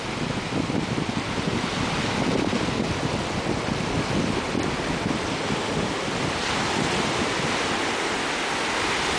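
Sea surf washing and breaking near the shore, with wind buffeting the microphone in gusts; about six and a half seconds in, the hiss of breaking surf grows stronger.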